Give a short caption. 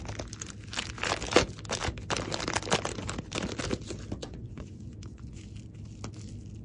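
Hands squishing and pulling soft clay and slime, with sticky crackling, tearing sounds and scattered clicks.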